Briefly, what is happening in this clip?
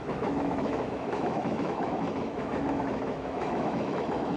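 Stadler GTW diesel railcar passing close by as it leaves a tunnel.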